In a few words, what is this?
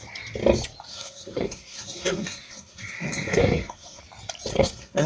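pig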